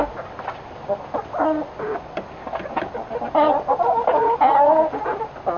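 Chickens clucking in short, repeated calls, coming thickest about three and a half to four and a half seconds in.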